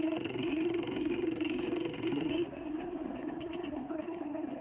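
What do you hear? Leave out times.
Stepper motors of a MakerFarm Prusa i3 3D printer whining as the print head traces the first layer.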